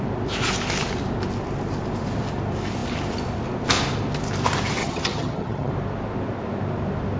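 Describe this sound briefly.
Paper pages of a spiral-bound manual being turned by hand.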